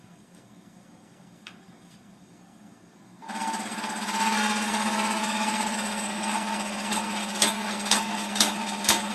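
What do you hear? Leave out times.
Power hammer running with a steady hum and rapid, continuous blows on a glowing steel hammer head.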